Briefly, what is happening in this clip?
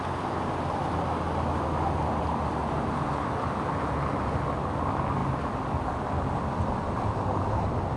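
Road traffic on a city bridge.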